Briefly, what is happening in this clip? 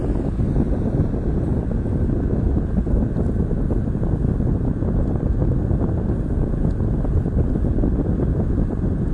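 Steady road and wind noise of a car driving along, heard from inside the moving car.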